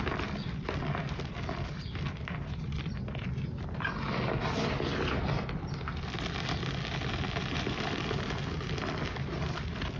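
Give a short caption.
Hands crushing and crumbling chunks of reformed powder over loose powder: a continuous soft crackle and powdery rustle, with several louder crunches.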